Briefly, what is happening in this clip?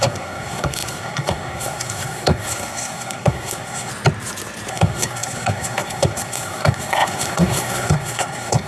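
Small metal parts and hardware clicking and tapping as they are handled and fitted by hand.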